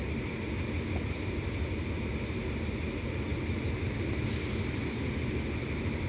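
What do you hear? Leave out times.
Hitachi diesel-electric locomotive's engine running steadily as the train moves slowly along the platform.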